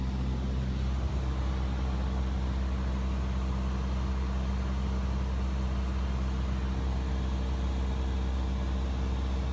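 Piston engine and propeller of a single-engine light aircraft, heard inside the cockpit, droning steadily at constant power with a deep hum.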